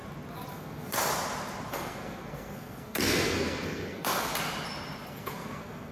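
Badminton rackets hitting the shuttlecock in a rally: three sharp hits, the second the loudest, each echoing on in the hall.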